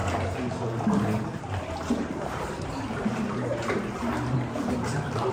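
Water splashing and lapping around a small rowed boat moving through a flooded cave, with irregular paddle splashes that echo off the rock walls.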